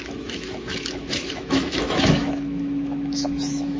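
Wet squishing and a run of short crackles as a pineapple-shaped mesh squishy filled with water beads is squeezed and handled in the hand.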